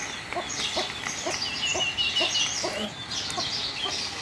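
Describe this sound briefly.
Backyard chickens clucking amid a dense, continuous chatter of small high chirps.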